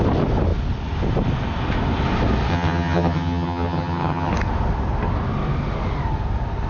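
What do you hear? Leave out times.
Wind rushing over the microphone and road noise from a moving auto-rickshaw, a steady heavy rumble and hiss.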